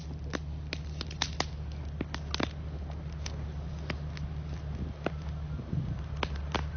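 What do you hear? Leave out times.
Wood campfire of split kindling crackling.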